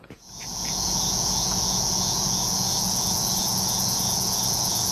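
A steady chorus of night insects, fading in about half a second in: a high ringing chirr with a fast, even pulse.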